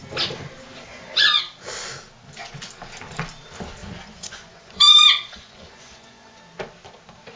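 A small dog biting a squeaky toy ball, which gives two short high squeaks, a wavering one about a second in and a louder, steadier one about four and a half seconds in. Light clicks and knocks of the dog's movements come in between.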